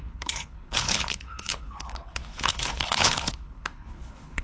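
Plastic packaging of bleed-kit parts crinkling and rustling in several irregular bursts as it is handled, with a few light clicks near the end.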